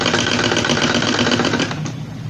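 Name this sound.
sewing machine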